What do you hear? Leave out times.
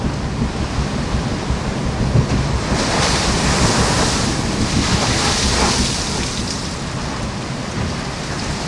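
Sea water rushing past a sailing ship under way, with wind buffeting the microphone.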